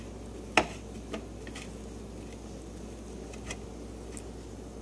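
A few light clicks and knocks, the loudest just under a second in, from a butter knife tapping against the plate while butter is spread on bread.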